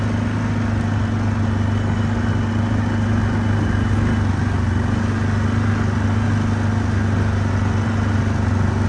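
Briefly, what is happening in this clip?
Off-road vehicle's engine running at a steady, even speed: a constant low hum that holds one pitch throughout.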